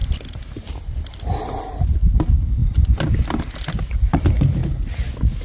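Low rumble with handling noise and several sharp knocks. The loudest knock comes about four seconds in.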